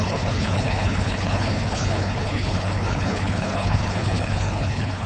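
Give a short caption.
Wheeled front-loader tractor's engine running steadily as a low drone, slowly fading as the tractor drives away through floodwater.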